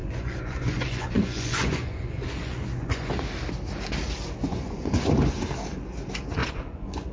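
A cardboard shipping box being turned over and handled, with hands rubbing and tapping on the cardboard. One louder thump comes about five seconds in.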